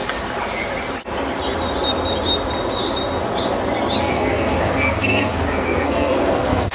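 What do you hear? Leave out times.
Small birds singing and chirping over steady outdoor background noise, broken by a few brief dropouts.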